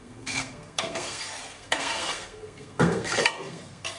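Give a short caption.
A metal ladle stirring boiled mixed dal in a metal pot, scraping and knocking against the pot in a series of strokes.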